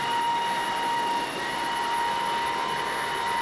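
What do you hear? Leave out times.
Tesvor R5 cordless wet-dry floor scrubber running steadily: an even motor whine with a few fixed tones over a hiss of suction.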